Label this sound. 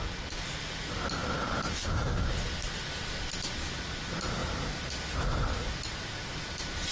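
computer mouse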